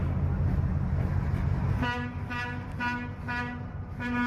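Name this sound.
train horn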